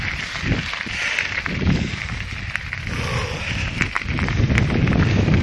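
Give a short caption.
A bicycle rolling along a gravel trail strewn with dry leaves: tyres crunching, with clicks and rattles over the bumps.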